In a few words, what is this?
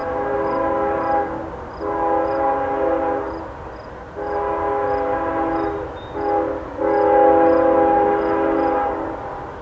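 train horn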